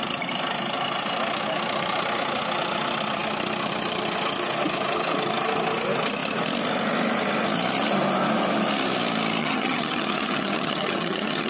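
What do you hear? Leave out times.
Mahindra Arjun 555 DI tractor's four-cylinder diesel engine running under load as the tractor works through a muddy field.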